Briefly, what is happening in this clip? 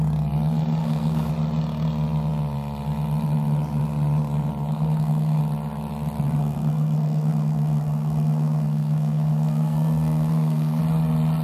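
Two-stroke brush-cutter engine rigged as a long-tail boat motor, running steadily under load as it pushes a small boat, its pitch wavering a little.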